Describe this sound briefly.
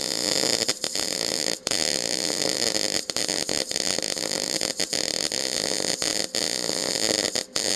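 Eastwood MIG 250 welding arc running a fillet weld on a mild-steel T-joint, set just below 18 volts with about 200 wire feed speed.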